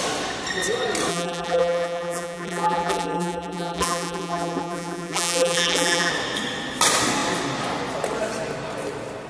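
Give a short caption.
Badminton rackets striking a shuttlecock back and forth in a doubles rally.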